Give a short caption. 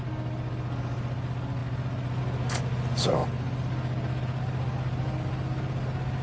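Steady low rumble of a car's engine and road noise heard inside the moving car's cabin.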